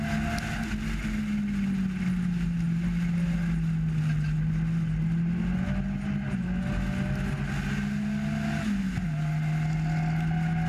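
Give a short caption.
Racing sports car's engine at full race pace from the open cockpit.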